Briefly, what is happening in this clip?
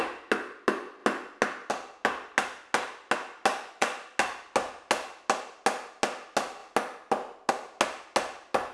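A hammer striking a brass drift to drive a tapered roller bearing down onto a cast-iron chuck hub.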